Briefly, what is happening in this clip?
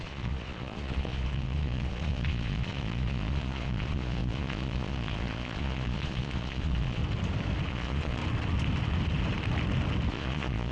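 Bicycle tyres crunching and crackling over a loose gravel road at speed, with a low rumble of wind on the microphone underneath.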